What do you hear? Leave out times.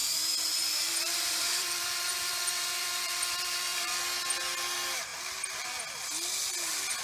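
Electric motors of a Huina RC excavator whining as the machine digs.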